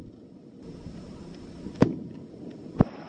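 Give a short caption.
Signal fireworks exploding over a river: three sharp bangs.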